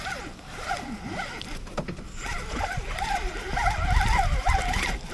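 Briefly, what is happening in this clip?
Handling noise from a fishing rod and spinning reel in a wooden boat: low rumbles and rubbing.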